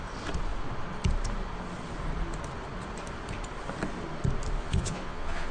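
Computer keyboard keys tapped in scattered, irregular clicks.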